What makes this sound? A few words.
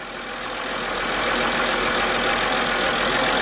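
car engine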